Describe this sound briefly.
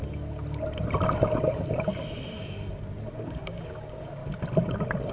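Scuba regulator breathing heard underwater.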